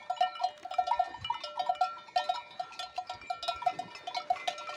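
Cowbells on grazing Simmental cows clanking in short, irregular clinks as the cows move their heads and feed.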